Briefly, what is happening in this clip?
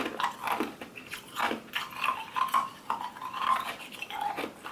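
Ice cubes being chewed and crunched close to the microphone, mixed with clinks of ice against a glass as a straw stirs it, in quick irregular runs.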